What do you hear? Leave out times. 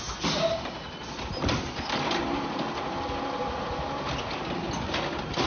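Automated side-loader garbage truck running with its natural-gas engine, punctuated by a series of sharp clanks and bangs from its lifting arm, body and carts.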